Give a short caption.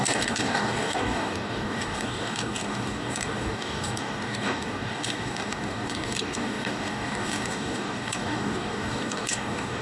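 Plastic parts of a 1/144 High Grade Gunpla model kit clicking and snapping as hands fit them together: scattered sharp clicks at irregular intervals.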